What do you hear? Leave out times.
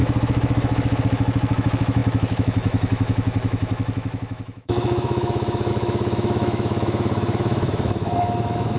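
ATV engine running steadily while riding along a paved drive, a constant engine note with little change in pitch.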